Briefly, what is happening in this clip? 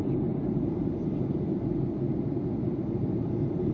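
Steady cabin noise of a Boeing 737-800 in flight on approach, heard from inside the cabin: the engines and airflow as a deep, even rumble.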